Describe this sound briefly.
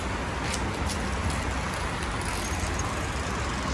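Outdoor background noise.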